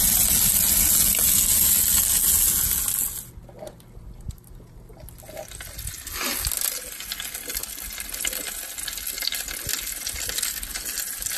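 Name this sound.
frying pan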